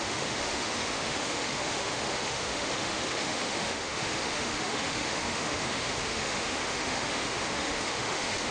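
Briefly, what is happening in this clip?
Heavy rain pouring down, a loud, steady rush of water streaming off a roof edge onto the trees.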